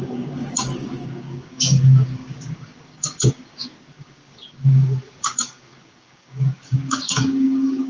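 Computer mouse clicking: about ten short, sharp clicks scattered irregularly, some in quick pairs, over a faint low hum that comes and goes.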